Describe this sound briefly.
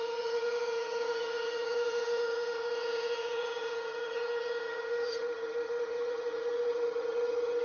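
DeWalt three-knife thickness planer running with a steady high whine.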